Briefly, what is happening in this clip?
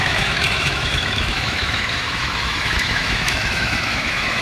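Model train running along its track, heard from on board one of its wagons: a steady rumble and clatter of wheels on the rails, with a high whine that rises and falls.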